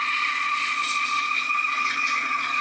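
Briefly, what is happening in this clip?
Bandsaw running.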